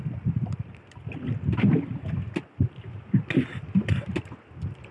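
Small waves lapping and slapping irregularly against the hull of a small wooden boat, with a few light knocks and clicks; the loudest slap comes about two seconds in.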